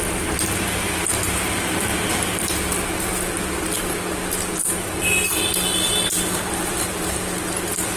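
Close-miked eating sounds of rice and chicken curry eaten by hand: wet, squishy chewing and mixing with scattered lip smacks and clicks, two sharper ones around the middle, over a steady low hum.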